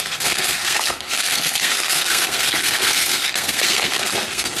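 Brown kraft packing paper crinkling and rustling steadily as it is handled by hand, pulled out of a cardboard box and unwrapped from around a small object.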